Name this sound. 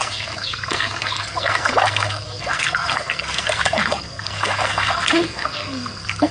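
water splashing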